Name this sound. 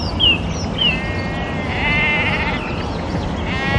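sheep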